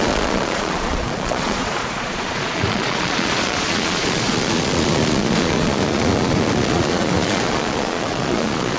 Jobourg, France - Plage Cobourg
Waves with soft stones, Zoom H6